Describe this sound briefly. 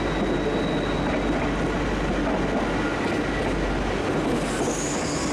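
Electric regional trains running through a station: steady traction-motor hum with a whine that slowly falls in pitch, and faint regular wheel clicks over the rails.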